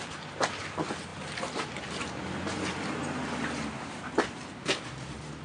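A few scattered footsteps and scuffs of rubber boots on wet dirt and concrete, each a short sharp sound at uneven gaps, over a steady low hum.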